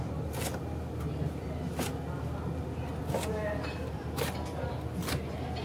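A chef's knife cutting through the crisp crust of a breaded pork cutlet on a cutting board: about six sharp crunching cuts, roughly one a second, over a steady low kitchen hum.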